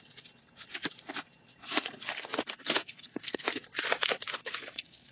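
Packing tape being torn and peeled by hand off the top of a cardboard shipping box: a run of short, irregular rips and crackles.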